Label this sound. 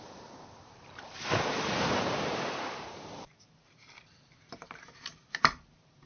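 surf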